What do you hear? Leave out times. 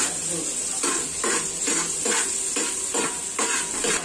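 Chopped onion sizzling in hot oil in a metal pot, with a steel spoon stirring it and tapping and scraping against the pot.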